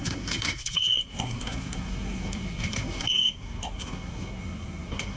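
Coins clinking into the slot of a coin-operated self-serve car wash control box, followed by three short, high, identical beeps about two and a half seconds apart from the machine.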